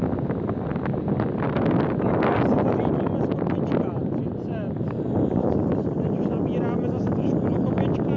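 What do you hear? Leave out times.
Riding noise from an electric kick scooter with a front hub motor: wind on the microphone and tyres on the road in a loud, steady rush.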